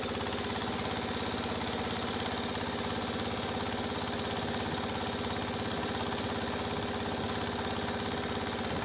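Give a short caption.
The motorboat's engine running steadily, close by.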